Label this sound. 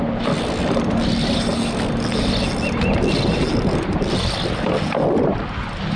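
fishing reel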